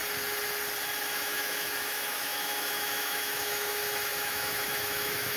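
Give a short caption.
CNC router spindle running steadily with a high whine while its V-bit carves into olive wood and epoxy resin, with the hiss of the cut under it.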